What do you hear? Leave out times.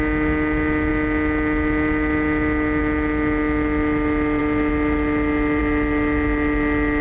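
Electric motor and propeller of a TBS Caipirinha FPV flying wing, a steady high-pitched whine heard from onboard.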